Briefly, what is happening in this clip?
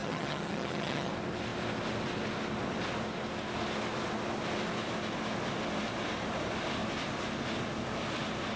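Steady, unbroken machine noise from a Balemaster auto-tie cardboard baler and its air-conveying system running, with a couple of faint steady hums under it.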